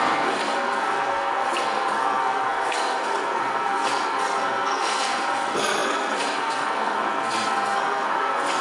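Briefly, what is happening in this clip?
CNC spring coiling machine forming rectangular compression springs from stainless steel wire: a steady whine of several pitches with quick metallic clicks and ticks throughout.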